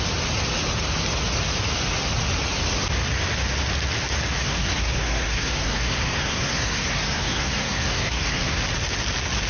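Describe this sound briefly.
Steady rain falling on stone paving and a tiled roof, an even hiss with no letup.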